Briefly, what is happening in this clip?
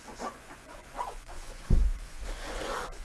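Folded card-stock packaging of a Topps Luminaries box being opened by gloved hands: rustling and sliding of card against card.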